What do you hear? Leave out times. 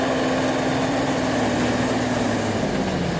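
Mercedes-Benz Unimog's diesel engine working under load as the truck pushes through deep snow.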